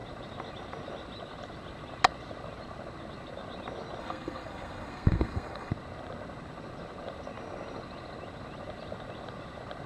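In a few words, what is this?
ambience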